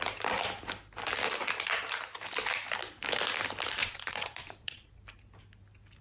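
Crinkling of a chocolate's wrapper as it is unwrapped by hand, in several bursts over about four and a half seconds, then stopping.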